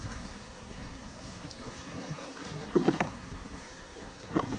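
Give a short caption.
Sea swell washing against a rock ledge, with wind buffeting the microphone.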